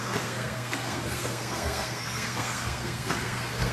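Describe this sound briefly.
A field of electric 4WD off-road R/C buggies racing on a dirt track. Their motors whine, rising and falling in pitch as the cars accelerate and brake, over a steady wash of tyre and chassis noise, with a steady low hum underneath.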